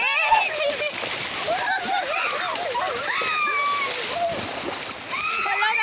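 Splashing and sloshing of people thrashing and falling in muddy paddy water, with one sharp splash about half a second in. It runs under a crowd of excited voices shouting and calling out over one another.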